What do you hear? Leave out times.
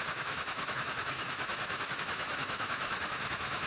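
Insects, crickets by their sound, keep up a steady, high-pitched chirring chorus with a fast, even pulse.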